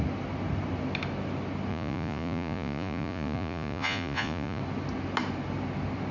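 Metal spoon clinking against a ceramic plate: a light clink about half a second in, then three sharper clinks in the middle. A steady low hum runs underneath.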